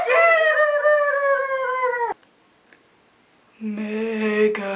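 A girl's long, high-pitched wail, sliding slightly down in pitch, cut off abruptly after about two seconds. After a short silence comes a low, steady moaning hum in a zombie voice.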